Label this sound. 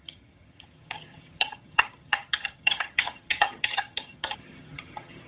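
spoon and bowl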